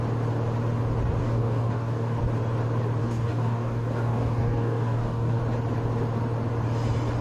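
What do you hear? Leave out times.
A steady low hum with an even background hiss, like a fan or appliance running, with a couple of faint ticks.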